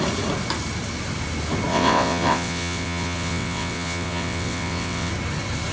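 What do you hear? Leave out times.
Sliced carrots, onions and chocho sizzling in oil in a frying pan on a gas burner, stirred and tossed with a metal fork that scrapes and clinks against the pan now and then.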